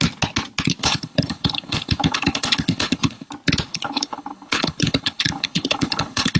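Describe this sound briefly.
Typing on a computer keyboard: rapid, continuous key clicks as a sentence is typed.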